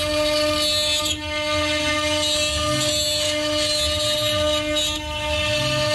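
Electric woodworking power tool running at steady speed on wood, a constant motor whine with brief dips as the load changes.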